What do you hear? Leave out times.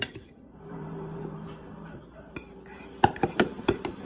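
Metal utensil clinking and scraping against a bowl in a series of sharp clicks as noodles are stirred and mixed with their sauce.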